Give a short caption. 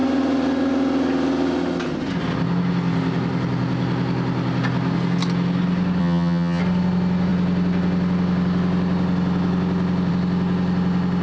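Detroit Diesel 8V71T two-stroke turbo V8 diesel running loud and steady.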